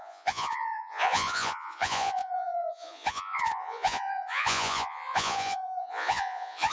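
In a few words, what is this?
dog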